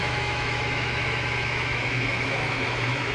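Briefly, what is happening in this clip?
Artillery Genius FDM 3D printer running mid-print: a steady whir of its fans and motors with a thin constant whine and a low hum, and a few faint clicks.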